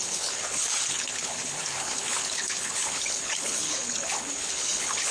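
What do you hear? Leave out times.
Hands moving through water and flower petals in large plastic basins: soft sloshing with many small splashes and clicks, over a steady high hiss.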